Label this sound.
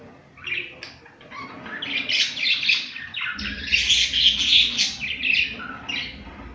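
budgie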